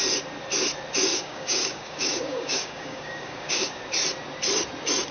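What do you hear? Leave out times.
Aerosol spray can being sprayed onto a 3D-printed helmet in short bursts: one brief hiss.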